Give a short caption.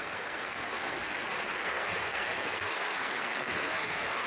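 Canyon stream running steadily over rock: a constant rush of flowing water that swells slightly a couple of times.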